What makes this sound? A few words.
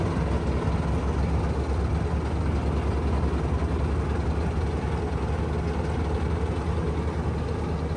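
diesel engine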